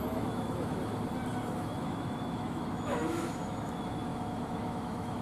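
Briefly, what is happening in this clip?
Fire apparatus and trucks driving slowly past in a parade line, their engines running at a steady low hum.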